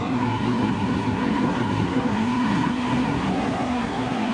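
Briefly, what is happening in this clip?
John Deere 850K crawler dozer's diesel engine running steadily under load as the dozer pushes a blade-load of sandy dirt, a loud drone with a held, unchanging pitch.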